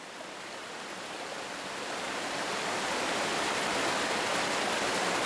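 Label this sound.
river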